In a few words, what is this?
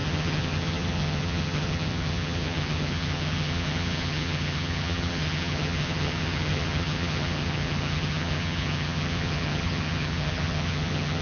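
rain and traffic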